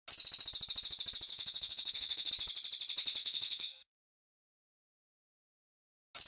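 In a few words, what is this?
crested jay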